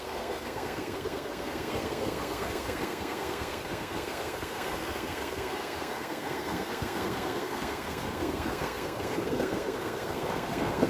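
Ocean surf breaking and washing up a beach in a steady rush, with wind buffeting the microphone.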